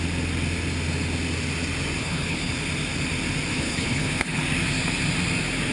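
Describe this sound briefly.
Cockpit sound of a light aerobatic plane in flight: the propeller engine drones steadily under a constant rush of airflow.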